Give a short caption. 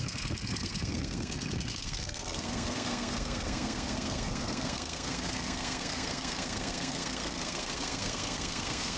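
Small single-cylinder petrol engine of a motorized tracked tow unit (motosobaka) running steadily under load as it crosses lake ice, over a constant rushing noise of the track and wind.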